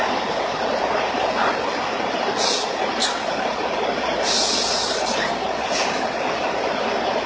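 Steady mechanical noise, with four short hisses between about two and six seconds in, the longest lasting about a second.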